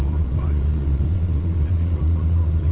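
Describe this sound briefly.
An Airbus A330-200 on its takeoff roll, heard from inside the cockpit: a loud, steady low rumble of the engines at takeoff thrust together with the wheels on the runway.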